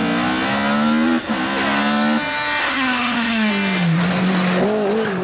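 Opel rally car engine revving hard through the gears, with a quick gear change about one and a half seconds in. The engine note then falls away for a couple of seconds under a steady tyre squeal before it revs up again near the end.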